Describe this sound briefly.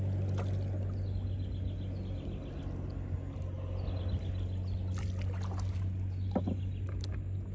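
A boat motor runs with a steady low hum, and water rushes past the hull while the boat moves.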